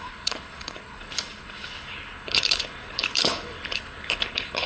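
Handling the parts of an opened pneumatic impact wrench: scattered small clicks and knocks, with a short run of sharper clinks about two and a half to three and a half seconds in. The loudest of these is near three and a half seconds.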